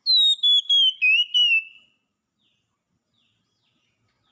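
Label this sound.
magpie-robin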